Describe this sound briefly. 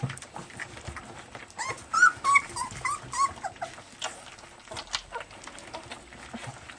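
A litter of puppies eating from a stainless steel feeding dish, with many small clicks and clinks against the metal throughout.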